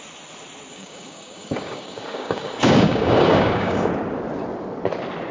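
A 40 mm thundermug loaded with 120 g of Pyrodex P and topped with flour goes off with one very loud boom about three seconds in, its rumble slowly fading. Before the boom there is a steady hiss from the burning fuse, with a few small pops. A single sharp knock follows about two seconds after the blast.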